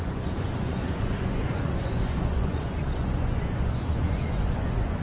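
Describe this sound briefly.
Outdoor park ambience: a steady low rumble with birds chirping in many short, high notes.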